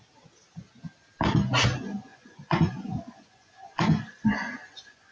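Computer mouse clicking four times, sharp clicks about a second and a half apart, each followed by a brief softer rattle.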